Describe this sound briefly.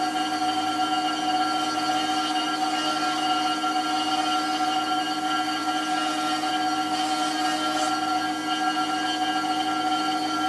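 Wadkin EQZ high-speed router table running at speed with a steady high whine.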